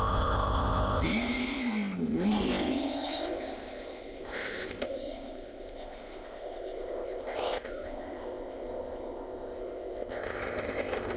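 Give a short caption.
Straight-piped Corvette C6 Z06 V8 at full throttle through the gears, heard from a camera on the car's side under heavy wind rumble.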